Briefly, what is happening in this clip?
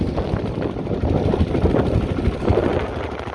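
Quad bike engine running during a sand dune ride, its steady note mixed with rough rushing noise.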